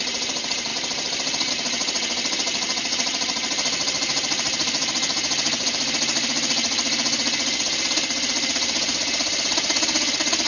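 Small single-cylinder rotary-valve model steam engine running fast on compressed air: a rapid, clunky beat with a steady hiss of exhausting air, getting a little louder as it is sped up.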